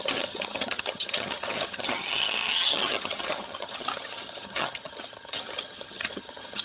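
Two cats play-fighting on a heap of clothes: fabric rustling and crumpling with scattered light taps, loudest about two seconds in.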